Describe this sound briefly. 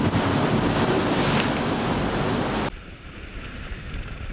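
Wind and rushing water aboard a Nautitech Open 40 catamaran sailing at about 16 knots in strong wind.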